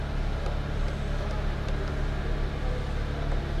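Kia Cadenza's 3.3-litre V6 idling steadily at about 1,200 rpm, a low even hum heard from inside the cabin.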